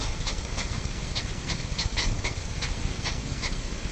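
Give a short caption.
Hedgehogs huffing and snorting: a faint, rapid, irregular run of short puffs, the sound of hedgehog courtship.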